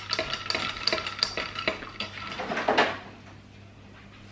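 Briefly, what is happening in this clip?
A long metal spoon stirring ice cubes in a glass mug of iced tea: a fast run of clinks against the glass.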